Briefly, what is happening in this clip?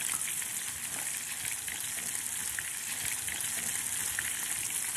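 Flour-dredged chicken pieces shallow-frying in vegetable oil at about 340 °F in a cast iron skillet: a steady sizzle full of fine crackling, rising a little in level.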